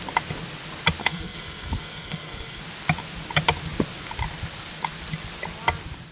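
Steady rain recorded by a trail camera, with irregular sharp ticks of raindrops striking the camera; it cuts off suddenly near the end.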